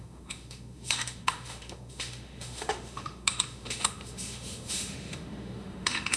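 Irregular small metal clicks and ticks of an Allen key working the clamp bolts of a grinder-to-chainsaw adapter as they are tightened.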